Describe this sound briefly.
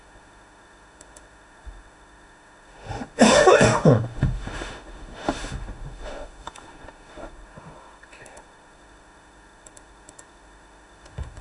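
A person coughing close to the microphone.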